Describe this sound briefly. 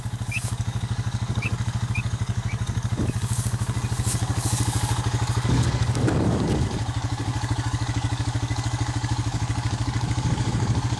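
Engine of the vehicle carrying the camera, running steadily at fairly constant revs.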